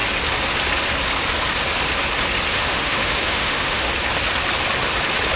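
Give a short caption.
Steady rushing of water flowing into a pond.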